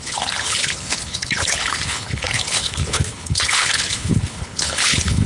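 Muddy water sloshing and trickling at the inlet of a culvert pipe as a long-handled tool is stirred through it, with irregular splashes. The low sloshing grows heavier about four seconds in.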